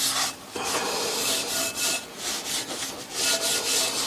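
Paper towel rubbed around the inside of an oiled cast iron loaf pan, a quiet rhythmic scrubbing of about two to three strokes a second.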